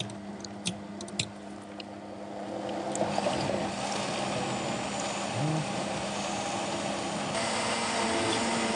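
A countertop blender starts about three seconds in and runs steadily, puréeing a tomato mixture with a whirring, liquid churn. Before it starts there are a few light clicks of the jar and lid being handled.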